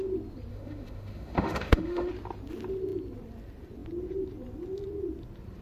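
Homing pigeons cooing: a run of low coos that rise and fall, about one a second. A single sharp click comes about two seconds in.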